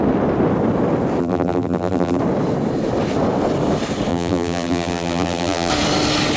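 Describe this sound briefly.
Outboard motor pushing a Glass Magic fibreglass runabout at full speed.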